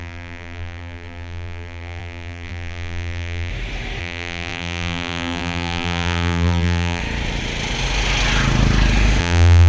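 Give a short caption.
Passing motor vehicles.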